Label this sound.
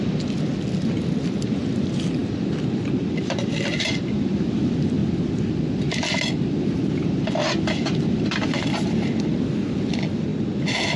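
cookware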